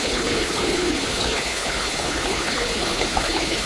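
Steady trickle of water running into a backyard koi pond from the upper pond.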